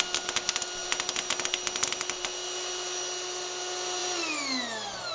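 Electric air-mattress pump running with a steady whine, powering a homemade airsoft machine gun. From about half a second to two and a half seconds in comes a rapid, irregular clatter of airsoft pellets being blown out of the barrel in a burst. About four and a half seconds in, the pump is switched off and its whine winds down.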